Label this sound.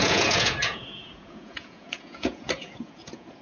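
handling noise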